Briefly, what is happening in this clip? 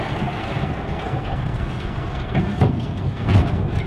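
Tractor towing a silage trailer along a road, its engine note shifting.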